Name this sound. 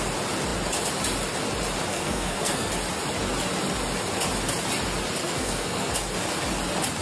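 factory machinery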